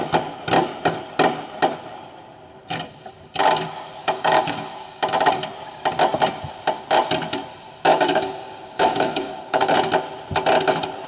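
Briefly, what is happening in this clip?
Fireworks explosions on a sped-up, reversed recording.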